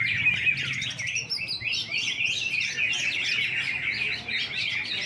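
Cucak hijau (greater green leafbirds) singing: a dense, unbroken stream of rapid, varied chirping and warbling notes. It starts after a brief dropout at the very beginning.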